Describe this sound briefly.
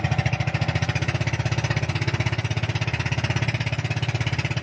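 A small engine running steadily with a fast, even chugging beat.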